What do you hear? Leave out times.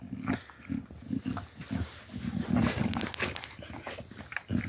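Boxer dog eating from a metal bowl: irregular chewing and gulping.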